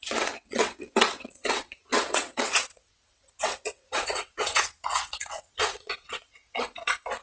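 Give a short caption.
Close-miked mouth sounds of a person eating fried chicken.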